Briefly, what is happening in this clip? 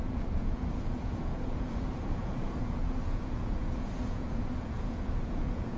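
Steady road noise heard inside a moving vehicle on a wet motorway: tyres hissing on wet asphalt over a constant engine drone.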